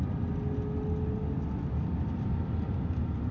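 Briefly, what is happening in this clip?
Airbus A320 cabin noise on approach: a steady, loud rumble of engines and airflow heard from a seat over the wing.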